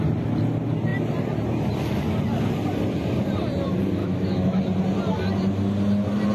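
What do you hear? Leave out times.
Motor vehicle engines running, a continuous drone whose pitch slowly rises and falls as the vehicles pass along the road.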